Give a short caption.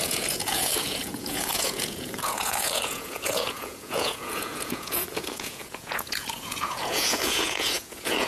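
Close-miked mouth sounds of eating and drinking: gulps and lip smacks.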